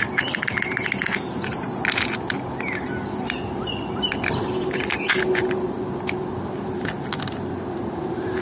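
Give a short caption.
Hard PLA plastic parts of a 3D-printed box, key, slider and coin clicking and scraping as they are worked by hand.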